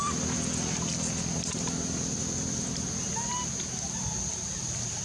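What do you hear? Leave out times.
A baby long-tailed macaque cooing.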